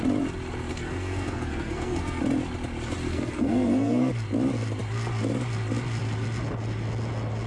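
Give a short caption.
GasGas MC125 single-cylinder two-stroke motocross engine being ridden, revving up and down continually through the gears.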